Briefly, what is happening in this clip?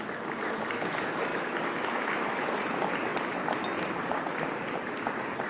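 Audience applauding: many hands clapping at once in a dense, steady applause.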